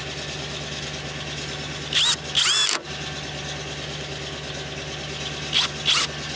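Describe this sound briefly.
A crane truck's engine running steadily as the truck is moved.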